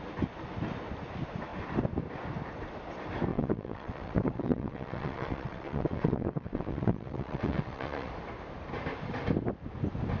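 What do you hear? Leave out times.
Wind buffeting the camera's microphone: a loud, uneven rumble that gusts up and down.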